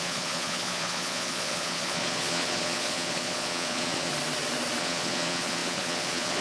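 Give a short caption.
Steady loud hiss with a low, even hum from fish-grilling equipment running.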